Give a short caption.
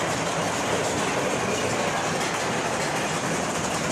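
Steady rumble and clatter of an amusement-park ride car's wheels rolling along its track, heard from on board.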